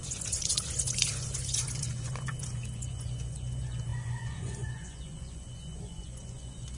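A rooster crowing faintly, a drawn-out call about four and a half seconds in. Before it, a second or so of scratchy scraping from a spoon working a small raw fish.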